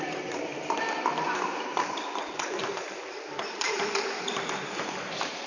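Table tennis balls clicking irregularly off bats and tables as several games go on at once, the loudest knocks about three and a half seconds in and near the end.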